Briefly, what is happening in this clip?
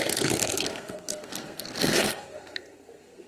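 Plastic pocket pages of a trading-card binder being handled and turned: intermittent rustling and crackling of plastic with a few sharp clicks.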